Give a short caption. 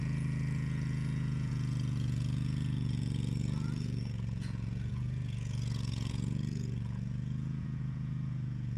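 Engine of an Agria 9600 remote-controlled tracked mower running steadily, getting louder as the mower comes closer.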